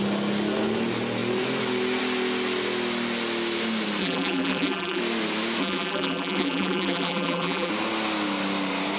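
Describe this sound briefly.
Heavy Super Stock pulling tractor's turbocharged diesel engine running flat out under the load of the sled.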